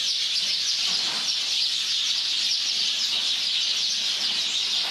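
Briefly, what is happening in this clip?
A large flock of maya birds chirping together in a dense, continuous chorus. This is the flock gathering at its bamboo roost.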